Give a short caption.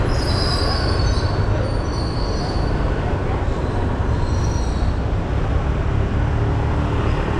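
Ride on a moving motorbike: a steady low rumble of engine, road and wind on the microphone.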